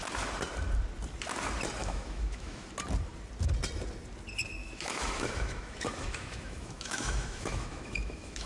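Badminton rackets hitting a shuttlecock in a fast doubles rally: sharp cracks about once or twice a second at an uneven pace, over a low crowd murmur.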